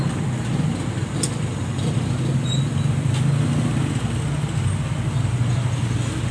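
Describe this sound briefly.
A steady low rumble, like background road traffic or an idling engine, with two faint clicks of small parts being handled.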